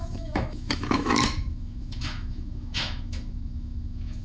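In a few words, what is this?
coasters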